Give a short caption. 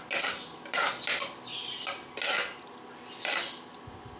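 A metal ladle stirring a thick masala in a pressure cooker, scraping against the pot's side and bottom in a string of short, uneven strokes.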